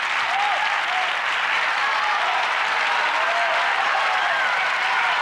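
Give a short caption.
Studio audience applauding steadily, with voices heard over the clapping.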